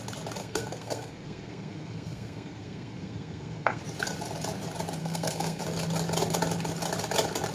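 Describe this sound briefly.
Wire whisk beating egg mixture in a glass bowl, its wires rattling rapidly against the glass in three bouts of fast strokes with short pauses between.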